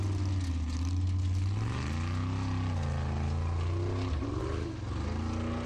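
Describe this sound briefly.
Formula Offroad buggy engine revving hard under load, its pitch repeatedly surging up and dropping away.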